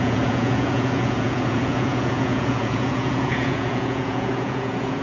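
Kitchen range hood exhaust fan running: a steady whir with a low hum, slowly getting a little quieter.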